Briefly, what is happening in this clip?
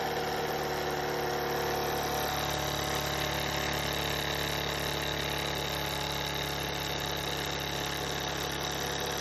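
Jensen 25GR model steam engine running.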